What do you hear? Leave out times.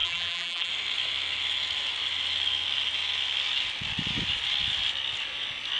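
Plastic K'nex gear trains driven by small 12-volt electric motors, running as a steady whirring with a fast ratcheting clatter of meshing gear teeth.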